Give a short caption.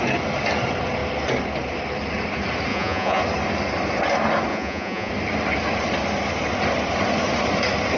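Diesel engine of a John Deere hydraulic excavator running steadily while it digs and scoops earth.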